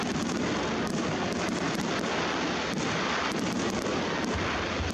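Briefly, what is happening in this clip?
Grand star mine fireworks finale: a continuous rapid-fire barrage of aerial shells, the bursts and crackling stars overlapping into a steady loud din that is cut by countless sharp reports.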